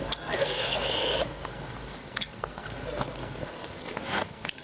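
Close-miked eating sounds: fingers scraping and squishing through chunky rujak sambal in a stone mortar, with chewing of raw green banana. The loudest part is a hissy, crunchy noise lasting about a second, starting about half a second in, followed by small scrapes and clicks.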